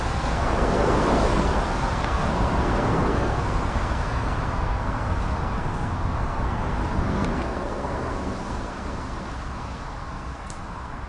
Newcastle upon Tyne, UK - Underpass from Exhibition Park below A167
Recording made in underpass from Exhibition Park below A167. Sound of cars traveling along road above. Rainy August night around 10pm.
10 August 2016, 22:00